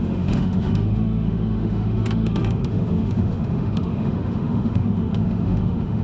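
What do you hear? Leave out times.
Car engine and tyre noise heard from inside the cabin while driving slowly. The engine note rises and falls as the car speeds up and slows, with occasional light clicks and rattles.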